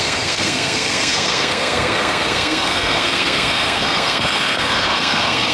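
Horse-drawn spring-tooth harrow dragged across freshly spread crusher-run gravel, its steel tines scraping through the stone with a steady noise.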